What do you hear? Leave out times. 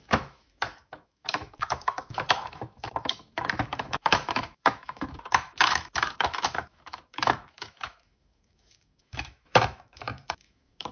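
Clear plastic drawer-organiser trays and small cosmetic items being set down and moved around in a drawer: a busy, irregular run of light clicks, knocks and clatters.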